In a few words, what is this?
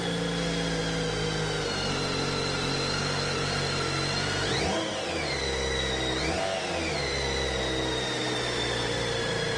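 motorcycle engine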